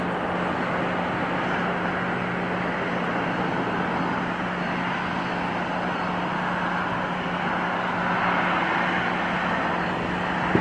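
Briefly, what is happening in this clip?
Steady noise of road traffic on a parkway, cars passing in a continuous wash, with a steady low hum underneath.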